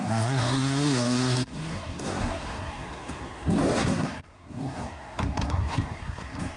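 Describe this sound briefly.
2021 Beta 300 RR two-stroke enduro motorcycle being ridden hard off-road, its engine revving up and down over and over. The sound breaks off abruptly several times.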